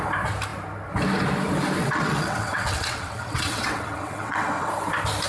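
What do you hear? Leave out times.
Vertical form-fill-seal pouch packing machine running while it packs turmeric powder.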